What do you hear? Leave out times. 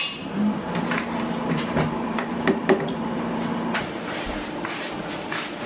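Kitchenware being handled on a cupboard shelf: an aluminium Bialetti moka pot and a glass teapot knocking and clinking against each other and the shelf.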